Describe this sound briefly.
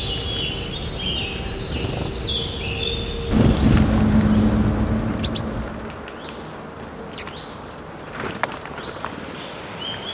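Small woodland songbirds chirping and singing: many quick, high notes in irregular phrases.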